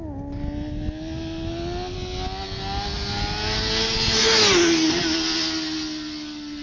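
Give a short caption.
Sport motorcycle engine held at steady revs during a wheelie.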